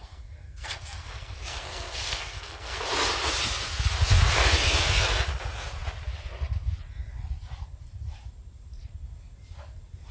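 Curtain fabric rustling as it is drawn open, a soft hiss that starts about half a second in, grows louder in the middle and dies away again.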